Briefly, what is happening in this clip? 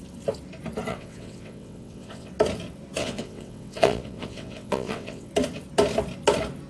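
A cooking spoon stirring cooked ground beef with enchilada sauce and taco seasoning in a pan: wet scraping.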